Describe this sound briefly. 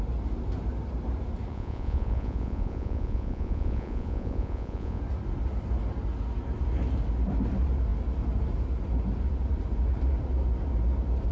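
Ride noise inside a PESA EN97 electric multiple unit running at speed: a steady low rumble of wheels on rail and the running gear.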